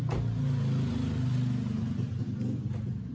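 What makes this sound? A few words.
car door lock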